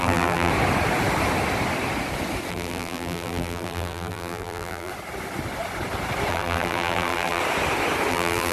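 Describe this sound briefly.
Rough storm surf.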